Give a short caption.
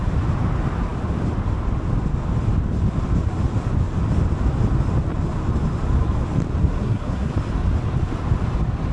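Steady wind buffeting on the microphone of a moving Gilera Fuoco three-wheeled scooter, a dense low rush with the ride's engine and road noise underneath.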